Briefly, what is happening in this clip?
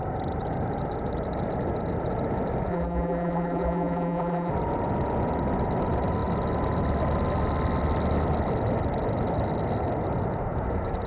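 Go-kart engine running flat out, heard from on board.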